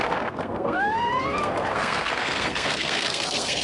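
Wind rushing over the microphone of a camera riding on a moving roller coaster train, a steady roar of air, with a short rising whine about a second in.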